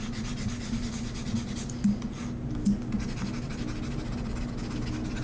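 A pointing device sliding and scratching softly across a desk surface while a dodge brush is painted on screen, with two short clicks a little over one and a half and two and a half seconds in, over a steady low electrical hum.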